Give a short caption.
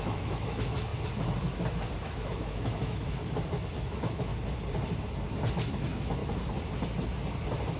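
A train running along the track: a steady, heavy rumble with occasional sharp clicks of the wheels on the rails.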